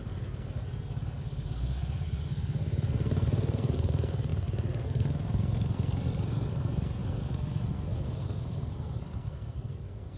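A motor vehicle's engine passes by: a low, pulsing engine sound that swells to its loudest about four seconds in and then slowly fades.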